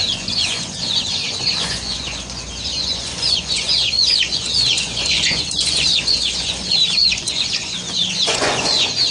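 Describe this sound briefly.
A dense flock of white broiler chickens peeping continuously, many short, high, falling calls overlapping.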